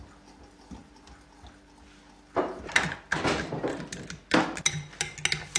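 Thin yeast batter being beaten with a metal utensil in a glass bowl: the utensil clinks and scrapes rapidly against the glass. Faint and soft for the first couple of seconds, then loud from about two and a half seconds in.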